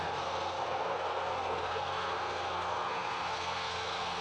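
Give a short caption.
Airbus H225M Super Cougar twin-turboshaft helicopter hovering close to the ground: loud, steady main rotor and turbine noise with a constant low hum underneath.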